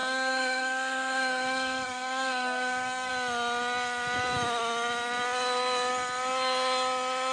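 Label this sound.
brushcutter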